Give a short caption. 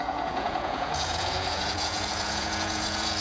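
Small motorboat engine running steadily.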